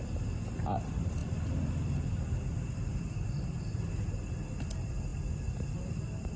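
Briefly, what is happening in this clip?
Crickets chirring steadily in the background, with a few faint clicks and rustles from a phone box being handled and its seal tabs peeled.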